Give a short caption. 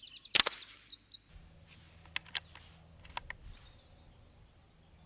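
BSA Scorpion SE .22 pre-charged pneumatic air rifle firing pellets.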